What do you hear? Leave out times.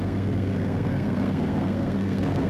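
North Wing ATF ultralight trike's engine and pusher propeller running steadily at a constant low pitch in flight, with a dense rush of air and propeller noise.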